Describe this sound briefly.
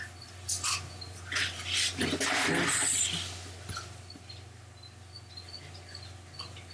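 Graphite pencil working on paper: a few soft, short scratches.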